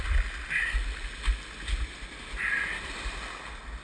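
Ocean surf washing and foaming over the shore, with wind buffeting the microphone in uneven gusts.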